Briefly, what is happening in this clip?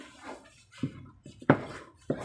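Cookware and metal utensils knocking and clinking against each other as they are handled: many short, irregular strikes.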